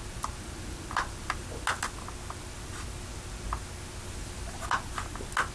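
Scattered sharp clicks and taps as a plastic tool scrapes pressed eyeshadow out of the pans of a plastic makeup palette. There are about eight in all, irregularly spaced, the loudest around one and a half seconds in and around four and a half to five and a half seconds in.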